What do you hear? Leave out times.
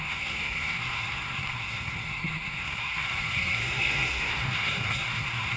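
Wind rushing over a GoPro's microphone during a parachute canopy descent.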